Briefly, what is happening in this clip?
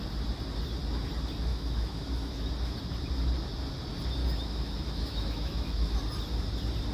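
A steady, high-pitched insect chorus that holds without a break, over a low rumble.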